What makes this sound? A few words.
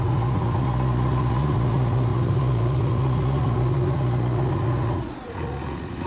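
backhoe loader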